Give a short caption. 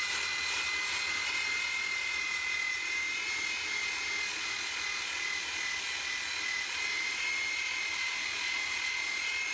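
Corded electric drill spinning a strip disc against a rusty cast iron kettle, grinding off rust: a steady high motor whine over the scratchy hiss of the abrasive on the iron.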